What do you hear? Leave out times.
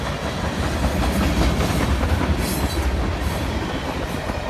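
Freight cars of a long mixed freight train, tank cars and covered hoppers, rolling past close by.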